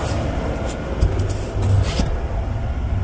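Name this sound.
cabin filter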